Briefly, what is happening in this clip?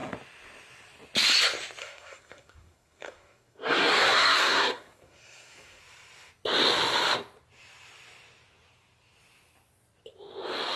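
A person blowing up a latex balloon.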